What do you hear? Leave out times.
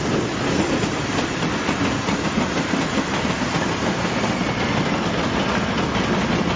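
Long freight train of hopper wagons rolling past, with a steady rumble and continuous clickety-clack of wheels over the rail joints.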